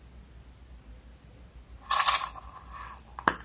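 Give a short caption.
Sticky crackling and small pops of green glitter slime as it is squeezed from its container and stretched into the bowl, with sharp clicks and snaps from handling the plastic containers.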